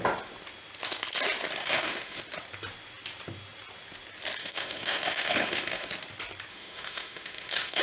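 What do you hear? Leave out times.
Foil trading-card packs crinkling and rustling in short scattered bursts as they are handled and stacked, with some tearing.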